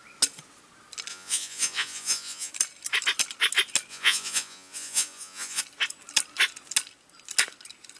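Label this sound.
clicks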